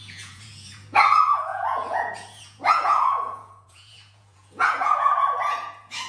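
Fennec fox giving loud, harsh bark-like cries in four bursts, typical food-guarding calls over its bowl.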